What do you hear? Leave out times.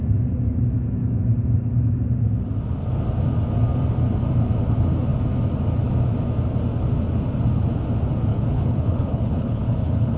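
Steady low hum of an electric express train standing at a station with its on-board equipment running.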